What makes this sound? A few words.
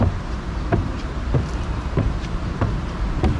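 footsteps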